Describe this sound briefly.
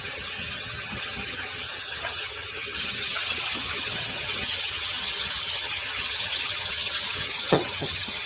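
Kitchen faucet running hot tap water in a steady stream into a stainless steel sink.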